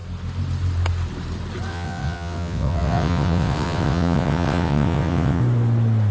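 Jet ski engine running over splashing water and wind noise; about three seconds in it revs up and holds a steady higher pitch.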